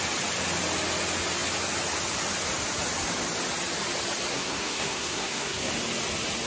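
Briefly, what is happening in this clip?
Waterfall cascading down a rock face: a steady, even rush of falling and splashing water.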